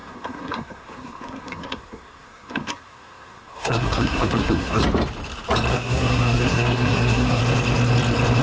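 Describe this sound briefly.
Metal lathe: light metallic clicks and knocks as a part is fitted and tightened in the chuck.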